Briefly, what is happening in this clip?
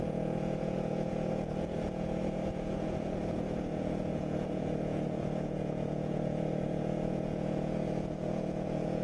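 Kawasaki Ninja 650R motorcycle's parallel-twin engine running at a steady cruising speed, its pitch holding even throughout.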